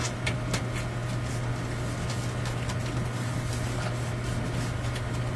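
Steady low electrical hum with scattered faint clicks and taps as the LED strips are handled and pressed onto the wall.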